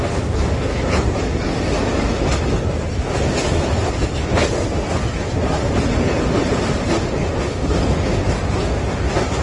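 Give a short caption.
A passenger train hauled by a G8 diesel locomotive: first a steady low diesel drone with faint high squeals as the coaches roll into the station.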